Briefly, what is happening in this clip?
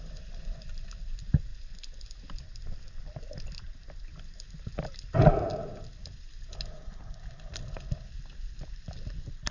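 Muffled underwater sound picked up by a submerged camera: a steady low rumble of moving water, with recurring hollow swells and scattered sharp clicks and pops.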